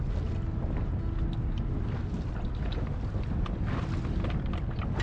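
Steady wind buffeting the microphone over choppy water around a small boat, with a few faint clicks.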